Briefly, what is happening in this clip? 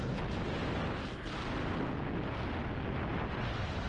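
Freefall wind rushing and buffeting hard over a skydiver's camera microphone, a loud, steady roar.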